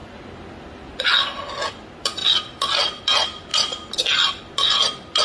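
Metal spoon scraping papaya salad out of a clay mortar in a run of about nine quick strokes, starting about a second in, each stroke with a light metallic ring.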